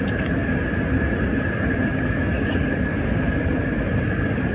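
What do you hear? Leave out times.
Steady rush and hum of a jacuzzi's waterfall and pump.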